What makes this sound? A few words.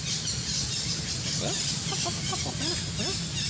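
animal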